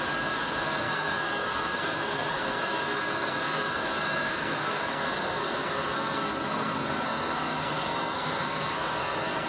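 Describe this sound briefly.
Large tractor running steadily under load while pulling a planter across the field, heard close at the rear hitch.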